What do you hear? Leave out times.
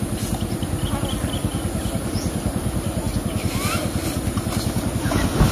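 A vehicle engine idling steadily close by, with a rapid, even low pulse that does not change.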